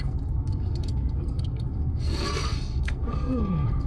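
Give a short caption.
Close-up chewing of sushi, with many small wet mouth clicks over a low steady hum.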